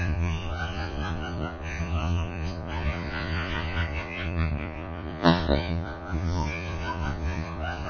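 A man yelping and crying out in pain, mixed with snickering laughter, with a single sharp crack about five and a half seconds in.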